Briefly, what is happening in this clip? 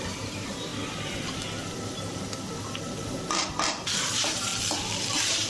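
Vegetables sizzling in a metal kadai while a steel spatula stirs and scrapes them.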